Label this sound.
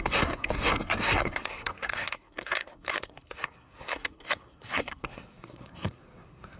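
rustling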